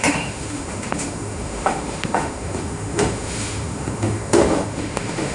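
A steel spoon clinking and tapping against a stainless steel compartment plate while peanut chutney is served, a few scattered light knocks, the loudest about four and a half seconds in.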